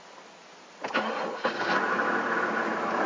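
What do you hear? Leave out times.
Mercedes-Benz OM606 inline-six diesel in a 1997 E300 starting from stone cold.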